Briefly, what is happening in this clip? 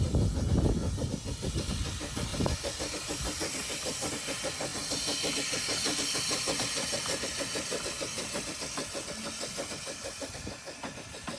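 Narrow-gauge steam locomotive hauling a train of coaches past.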